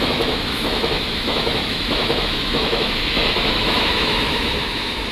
Dounan Station, 雲林縣斗南鎮南昌里 - At the station platform
At the station platform, Train arrives and leaves, Station information broadcast